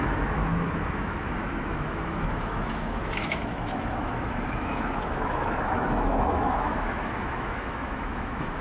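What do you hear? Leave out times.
City street traffic: cars passing through an intersection.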